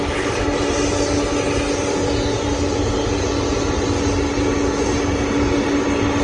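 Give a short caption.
Air China Boeing 747's four jet engines running at taxi power, a steady rumble with a high whine over it.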